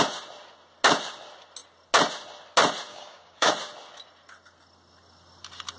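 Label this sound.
rifle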